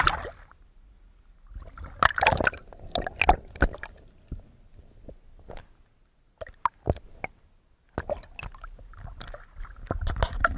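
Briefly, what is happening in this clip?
Water splashing and sloshing in irregular bursts as a swimmer moves in and out of the water beside an inflatable boat, with gurgling when the camera dips under the surface.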